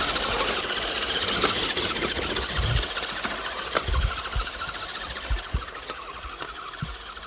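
A motor running with a fast buzzing rattle that slowly fades, and a few short, dull low thumps.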